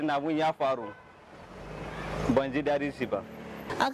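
A motor vehicle passing close by on the street: a rumbling rush that swells for about a second and a half, peaks about two and a half seconds in, then stays under the talk until it cuts off.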